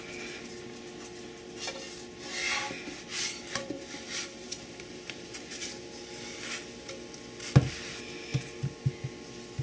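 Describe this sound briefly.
A wooden lefse turning stick scraping and sliding across a nonstick electric griddle as a lefse is lifted and turned.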